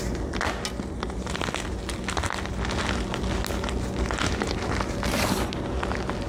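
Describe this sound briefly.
Hands crushing and squeezing dyed gym chalk blocks in loose holi powder: irregular dry crunches and crackles as the chalk crumbles, with a few softer, longer presses of packed powder, over a faint steady low hum.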